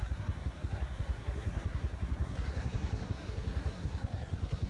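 A vehicle engine running steadily, a loud, fast low throb.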